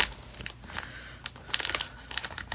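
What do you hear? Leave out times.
Shiny plastic gift wrapping crinkling and crackling faintly as it is handled and pried open with a small pointed tool, in scattered short crackles.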